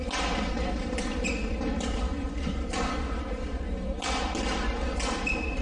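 Badminton rally: a string of sharp racket-on-shuttlecock hits at irregular spacing, mixed with footfalls on the court, over a steady low hall hum.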